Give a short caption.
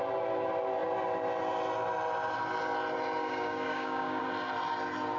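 Freight locomotive horn sounding at a grade crossing: a brief blast.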